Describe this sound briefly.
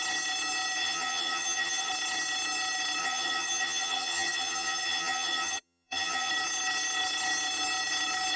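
Electric fire alarm bell ringing continuously, a bright metallic ring of several steady tones.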